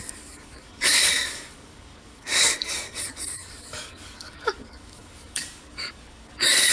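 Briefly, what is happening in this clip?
A person breathing close to the microphone.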